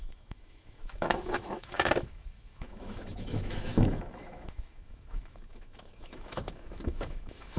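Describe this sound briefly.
Knocks, bumps and metallic clinks of gear being shifted in an SUV's rear cargo area as a portable 12-volt fridge is pulled out and carried.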